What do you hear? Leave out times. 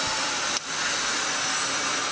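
Busy factory machinery noise.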